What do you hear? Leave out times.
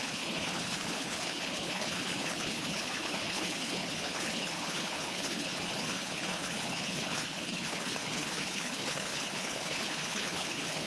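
Steady rush of wind and road noise on a bicycle-mounted camera's microphone while the bike is ridden at speed.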